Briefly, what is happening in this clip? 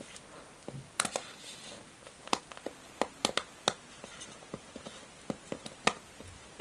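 Long fingernails tapping and scratching on the smooth grey back of a hair brush, in quick, irregular runs of light clicks with short pauses between them.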